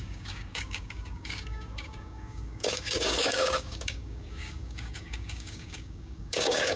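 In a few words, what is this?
trowel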